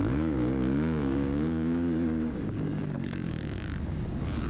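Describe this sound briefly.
450cc four-stroke motocross bike engine being ridden hard on a dirt track, its pitch rising and falling again and again as the throttle is opened and closed through the corners.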